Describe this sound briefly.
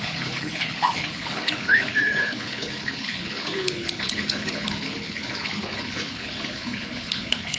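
Steady falling water, like rain.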